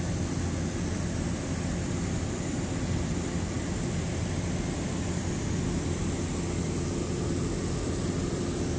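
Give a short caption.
Steady drone of an airliner's engines heard inside the cabin in flight: a constant low hum of several steady tones over airflow noise, unchanging throughout.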